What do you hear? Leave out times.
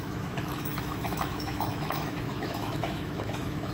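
Yellow Labrador retriever eating wet, chopped food from a bowl: a run of irregular, quick wet chewing and lapping clicks, over a steady low hum.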